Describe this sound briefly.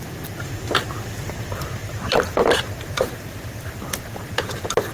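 Chopsticks clicking and tapping against a thin metal ramen pot and its lid as noodles are lifted out, in scattered single taps with a few quick clusters.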